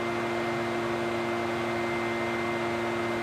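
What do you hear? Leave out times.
Echo backpack leaf blower's two-stroke engine running at a steady speed: an unchanging rush of air with a steady hum.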